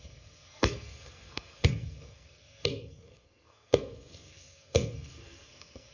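Wooden pestle pounding a stiff dough of rice flour, grated coconut and palm sugar in a mortar to pack it firm: six heavy thuds, about one a second.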